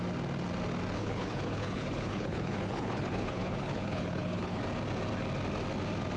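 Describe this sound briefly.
Truck engine running steadily under way, heard from inside the cab, with a constant drone and road noise.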